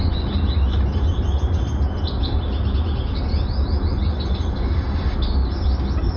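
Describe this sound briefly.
Splendid parakeet (scarlet-chested parrot) twittering.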